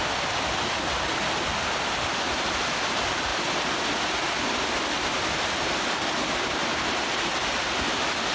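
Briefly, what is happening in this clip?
Small sea waves breaking and washing up a flat sandy shore: a steady rush of surf.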